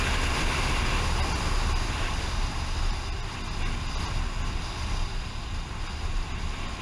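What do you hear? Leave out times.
A vehicle travelling along a road, with heavy wind rumble on the microphone.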